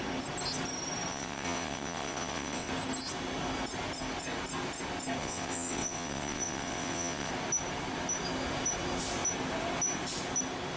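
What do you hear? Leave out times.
Test Track ride vehicle running along its track: a steady rumble and hum with scattered clicks.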